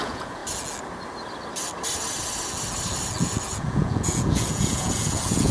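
Wind buffeting the microphone, an uneven low rumble that grows stronger from about halfway through.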